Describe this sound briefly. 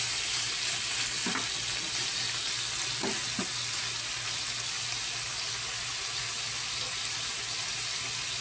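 Pork belly slices frying in a pan with onions and garlic: a steady sizzle that eases slightly as the meat cools the pan, with a few short sharp knocks scattered through it.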